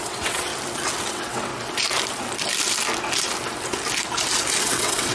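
A plastic slotted spoon scraping and stirring through crumbly slow-cooked cake in a plastic slow-cooker liner, with the liner crinkling. It comes in short, irregular rustling bursts, loudest around the middle.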